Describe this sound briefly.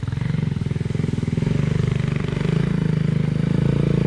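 ATV engine idling close by with a rapid, even putter, while pelletized lime is poured from a bag into a tow-behind spreader's hopper.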